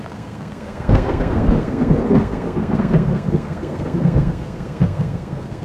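Thunderclap about half a second in over steady rain, breaking into a long rolling rumble that slowly dies away.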